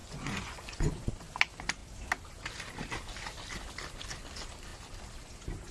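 Milky water, egg and MSG mixture sloshing inside a capped plastic drinking-water bottle as it is shaken by hand to mix it, with irregular clicks and knocks from the plastic.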